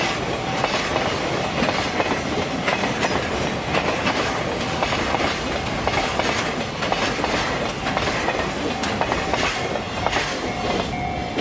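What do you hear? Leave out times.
Diesel freight locomotive passing close by.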